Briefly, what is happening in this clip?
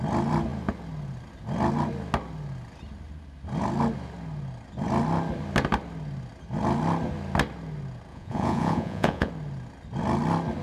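Mercedes-AMG SL55's 4.0-litre biturbo V8, fitted without a petrol particulate filter, revved in short throttle blips at standstill, about nine in a row, each rising and falling back, with sharp exhaust cracks as the revs drop. Heard from behind the car at the quad tailpipes.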